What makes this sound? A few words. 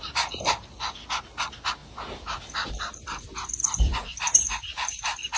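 cat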